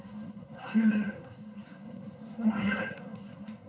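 Domestic cat meowing twice, each meow rising then falling in pitch, over a steady low hum.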